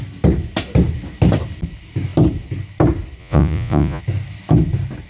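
Iron hand tools striking timber in sharp, irregular blows, about one to two a second, as planks are hewn and shaped by hand for a wooden boat hull; the first blows come from an adze chopping into a plank.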